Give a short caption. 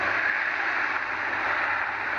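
Lockheed Martin C-130J Super Hercules' four Rolls-Royce AE 2100 turboprop engines and propellers at takeoff power as the aircraft rolls down the runway. The sound is a loud, steady rushing noise with a low hum beneath it.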